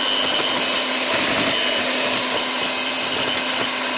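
Electric hand mixer running steadily with a high motor whine, its wire beaters churning cake batter that has had more flour added.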